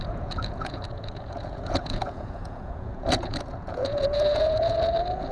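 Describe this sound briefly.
Custom dual-motor 48 V electric scooter riding along a paved footpath.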